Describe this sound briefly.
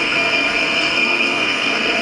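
MRC sound decoder in an HO-scale model diesel locomotive, playing a steady diesel engine sound through its small speaker while the model stands still.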